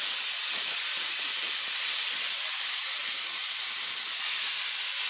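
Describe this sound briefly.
Steam venting from a steam engine with a steady, loud hiss.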